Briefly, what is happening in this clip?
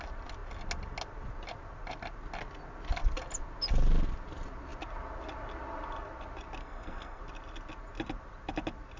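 Great tit pecking at seed on a wooden feeder tray: an irregular run of sharp taps.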